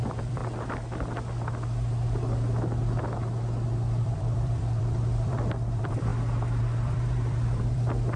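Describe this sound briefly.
1965 Pontiac GTO's V8 engine running at a steady low note, with a few brief dips, over a rushing noise like wind on the microphone.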